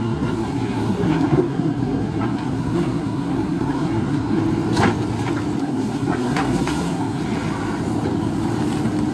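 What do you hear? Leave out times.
JCB backhoe loader's diesel engine running steadily under load while its backhoe bucket digs and prises rock out of a bank, with irregular clanks and cracks of stone and steel bucket striking rock.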